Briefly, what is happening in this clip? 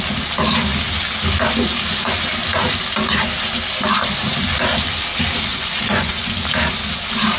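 Parboiled potato chunks sizzling in oil in a frying pan while a spoon stirs them.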